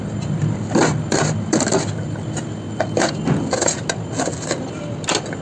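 Kitchen knife chopping onion on a glass pot lid, the blade striking the glass in irregular sharp clicks, about nine of them.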